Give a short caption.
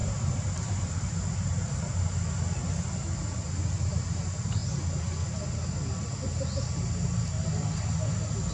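Steady high-pitched drone of insects.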